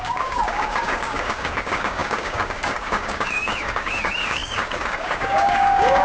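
Audience applauding, with a few wavering whistles over the clapping about halfway through and near the end.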